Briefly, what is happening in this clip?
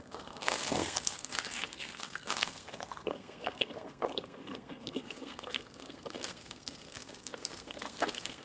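Close-miked crunching bites into the crisp, deep-fried pastry of a chicken samosa, with chewing in between.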